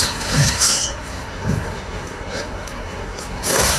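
Ramen noodles slurped in short sucking bursts in the first second, then a few small mouth sounds, and a louder slurp of broth from a metal pot lid near the end.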